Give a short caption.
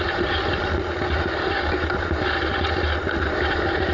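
Kawasaki race motorcycle engine running steadily at low revs, around two to three thousand rpm, with no revving.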